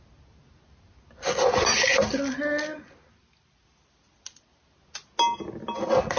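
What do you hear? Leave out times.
A metal mesh tea strainer and spoon clinking against a ceramic mug as loose-leaf tea is prepared, with kitchenware clattering in several separate bouts.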